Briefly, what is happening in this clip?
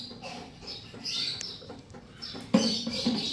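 Small birds chirping in the background, over scattered clicks and knocks of kitchen handling.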